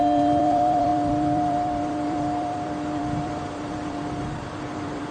Taken in front of the church on Ilovik, a small Croatian island. It was a windy morning, so you can hear wind noise, despite a dead cat.